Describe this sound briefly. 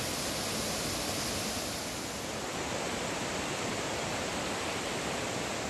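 Rain-swollen mountain stream rushing over rock cascades and small waterfalls, a steady, powerful roar of water.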